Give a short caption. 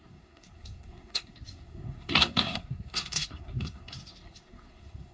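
A hand tool rasping on wood in rapid, even strokes, after a few scattered scrapes and knocks.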